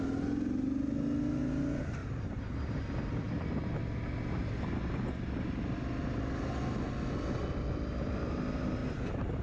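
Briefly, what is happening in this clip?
Kawasaki VN2000 V-twin motorcycle running at road speed, with wind rushing over the microphone.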